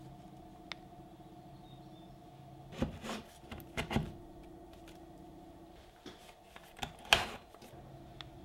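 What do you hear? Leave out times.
Handling and unpacking noises.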